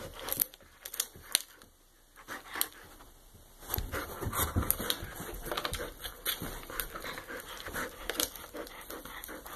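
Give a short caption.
Black Labrador gnawing a hard chew bone: irregular clicks, cracks and scraping of teeth on the bone.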